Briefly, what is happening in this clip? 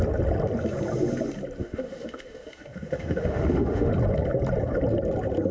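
Scuba diver's exhaled bubbles from the regulator, heard underwater.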